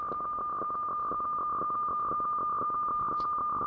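HF radio weather fax signal coming out of the receiver's audio: a steady high tone with a fast, faint rasping texture underneath.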